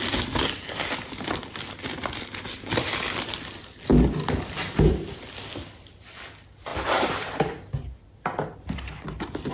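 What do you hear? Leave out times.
Clear plastic shrink wrap being peeled and torn off a tablet's cardboard box.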